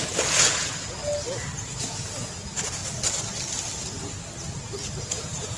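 Long-tailed macaques swimming and splashing in a pond. There is a loud splash shortly after the start lasting about a second, then scattered smaller splashes and paddling in the water.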